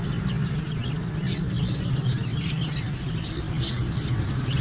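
Many caged budgerigars chattering, with quick overlapping high chirps, over a steady low hum.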